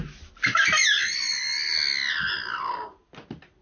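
A young child's high-pitched squeal, held for about two and a half seconds and sliding slowly down in pitch.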